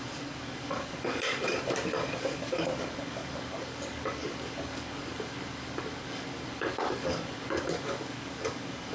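Steel bar clamps and aluminium angle pieces clattering and clicking as they are set against a glued wooden box and screwed tight. There are two bursts of metal clatter, about a second in and again about six and a half seconds in, then lighter ticks, over a faint steady hum.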